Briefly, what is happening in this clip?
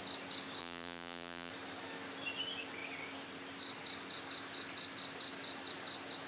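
Insects trilling in a dense, continuous chorus.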